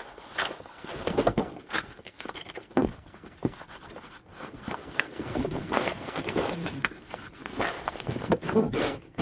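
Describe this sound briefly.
Plastering trowels scraping and slapping cement mortar onto a concrete ceiling and wall: an irregular run of sharp clicks, knocks and scrapes.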